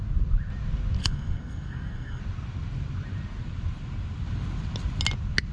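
Hands working a mower recoil starter's pull cord and small tools: a light click about a second in and a short cluster of clicks near the end, over a steady low background rumble.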